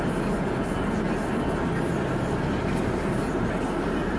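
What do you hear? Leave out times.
Steady running noise of a car heard from inside the cabin.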